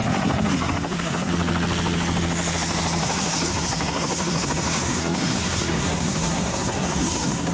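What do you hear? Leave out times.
Helicopter running close by.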